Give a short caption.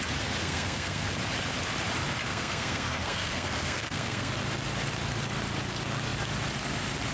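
Steady rain falling, heard as an even hiss, with a low hum of passing motorbike traffic underneath.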